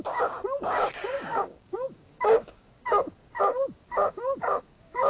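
Walker coonhound barking at the base of a tree: a steady run of short chop barks, about two a second, the way a hound bays a treed raccoon.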